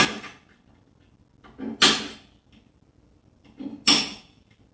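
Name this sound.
center punch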